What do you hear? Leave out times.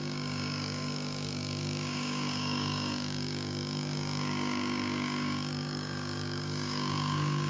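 Semi-automatic optical lens edger running: its motor hums steadily while a clamped spectacle lens turns against the grinding wheel.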